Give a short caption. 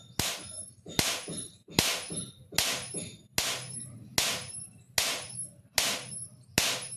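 Electric fence energizer's high-voltage pulse arcing across a metal rod held to its output terminals: a sharp snapping spark at every pulse.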